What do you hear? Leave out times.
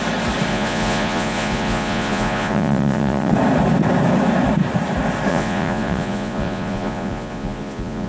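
A large mass of matches burning in one blaze.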